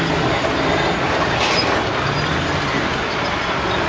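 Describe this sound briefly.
Diesel engines of a Caterpillar 385C excavator and 773E dump trucks running steadily, with broken rock clattering into a truck's steel dump body as the bucket unloads.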